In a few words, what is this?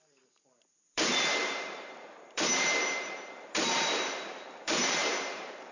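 revolver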